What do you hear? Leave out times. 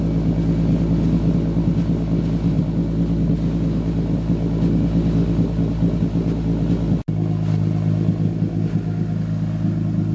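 Straight-piped Lexus IS250's 2.5-litre V6 idling steadily through its open exhaust, a loud, even low drone with no revving.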